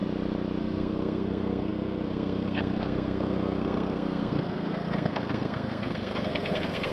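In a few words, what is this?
mini bike engine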